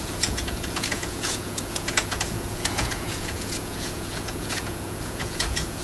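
Someone typing on a computer keyboard: quick, irregular key clicks, over a steady low hum.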